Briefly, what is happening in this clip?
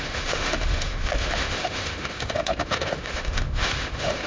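Black plastic rubbish bag rustling and crinkling.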